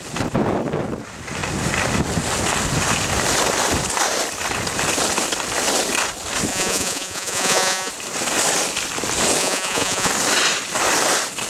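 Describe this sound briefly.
Wind rushing over a helmet-mounted camera's microphone while skiing downhill, mixed with the hiss of skis scraping over packed snow.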